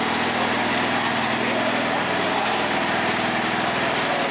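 Small lawn and garden tractor engine running steadily, with an even pulsing beat.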